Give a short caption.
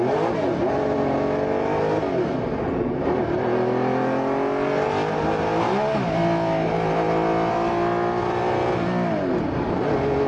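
Ferrari 312T's flat-twelve racing engine heard from on board at speed, repeatedly revving up and dropping sharply in pitch at each gear change.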